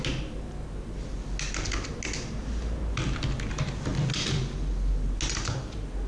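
Computer keyboard keystrokes: slow, irregular typing, single keys and short runs of two or three with gaps of up to a second or more between them.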